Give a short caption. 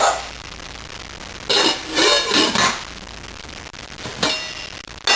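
Metal pots, pans and lids clanging and clattering as they are banged and moved by hand.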